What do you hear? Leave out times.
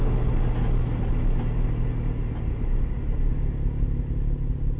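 Exhaust note of a Jeep Wrangler JKU's 3.6 L Pentastar V6 through an aFe 3-inch cat-back exhaust.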